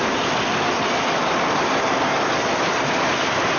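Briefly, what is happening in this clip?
Canning line machinery running in production: a loud, steady, dense mechanical clatter of rotating can-handling parts.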